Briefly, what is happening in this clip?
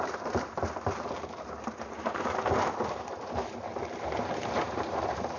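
Live crabs being tipped from a woven sack into a plastic barrel: a dense crackling clatter of shells and legs scraping against each other and the plastic, with the rustle of the sack.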